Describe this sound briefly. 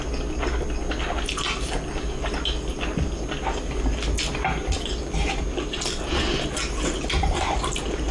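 Eating sounds over a bowl of cold radish-kimchi noodle soup: chewing and slurping, with occasional sharp clicks of utensils against the bowls.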